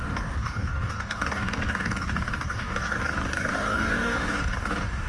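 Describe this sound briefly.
Kawasaki KDX220 two-stroke dirt bike engine running close up under trail riding, its revs rising and falling with the throttle.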